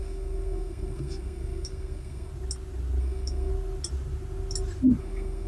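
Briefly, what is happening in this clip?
Computer mouse clicking about a dozen times at uneven intervals, faint, over a steady low hum.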